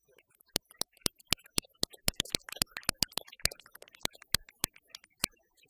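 Applause from an audience: a few sharp, separate handclaps at first, thickening into scattered clapping and then tailing off near the end.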